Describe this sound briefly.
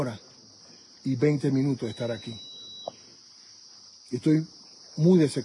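Steady, high-pitched chorus of insects, running without a break under a man's intermittent speech.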